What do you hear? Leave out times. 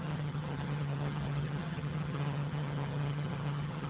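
Steady drone of a B-25 Mitchell's twin radial engines, heard from inside the bomber in cruising flight, with a strong low hum that holds its pitch.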